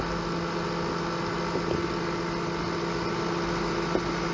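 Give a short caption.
VCR fast-forwarding a VHS tape.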